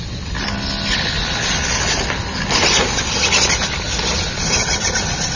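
MN99S RC crawler truck driving over a muddy dirt trail: a faint steady whine of its small electric motor and gears under a rough scraping of tyres on the ground, with a brief louder scrape about three seconds in.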